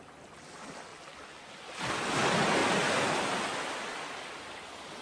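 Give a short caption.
Ocean surf.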